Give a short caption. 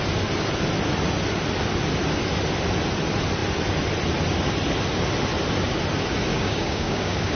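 Loud, steady rushing of a thin sheet of water pumped up the curved ramp of a surf simulator (a FlowRider-style standing wave), an even, unbroken sound of fast-flowing water.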